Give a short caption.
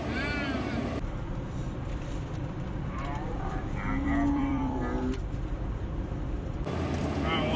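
Steady low hum and rumble of a car's engine and cabin, heard from inside the vehicle, with bits of quiet talk and voices now and then.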